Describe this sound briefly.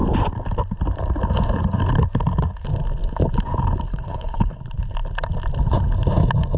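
Underwater sound from a submerged camera while snorkelling: muffled water noise with many small crackles and clicks throughout.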